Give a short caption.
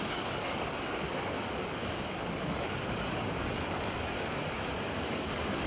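Sea surf surging and breaking against rocks, a steady rush of foaming white water.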